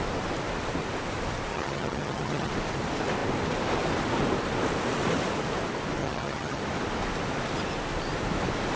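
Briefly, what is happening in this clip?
Ocean surf.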